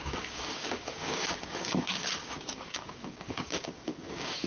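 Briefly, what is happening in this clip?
Hands working a doll loose from its cardboard display box and packaging ties: irregular rustling, scraping and clicking, with a few sharper snaps.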